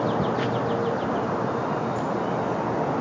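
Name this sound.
bird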